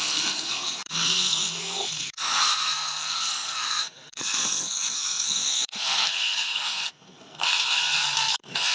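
Wooden knife handle being sanded on a disc spun by an electric motor's tapered spindle: a loud, steady hiss that cuts off and starts again abruptly several times.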